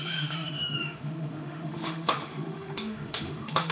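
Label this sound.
ladle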